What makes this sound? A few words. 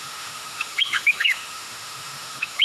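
bulbul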